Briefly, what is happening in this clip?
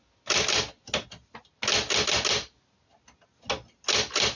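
Electric typewriter being typed on.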